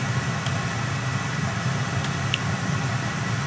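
A steady low hum of room noise, with a few faint light clicks from fingers working the metal brake noodle and cable at a V-brake.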